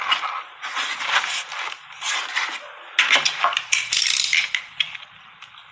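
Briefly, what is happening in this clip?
Hands opening a taped cardboard shipping box: irregular scraping, tearing and crackling of cardboard and packing tape with sharp clicks.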